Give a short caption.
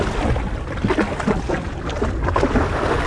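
A hooked jack thrashing at the surface, making a run of irregular splashes and sloshing water.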